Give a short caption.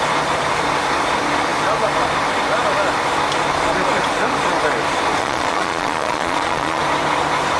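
Truck engine and fuel-dispensing pump running steadily while fuel is metered out of a military fuel tanker.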